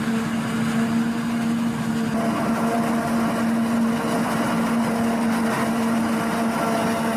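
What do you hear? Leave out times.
Claas Jaguar 870 self-propelled forage harvester chopping maize, with a Claas tractor running alongside: a loud, steady machine drone with a constant hum.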